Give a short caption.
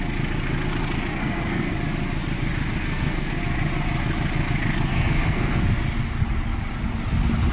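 Two diesel locomotives in double traction hauling a long parcel train away from the station and towards the listener, their engine rumble growing slowly louder.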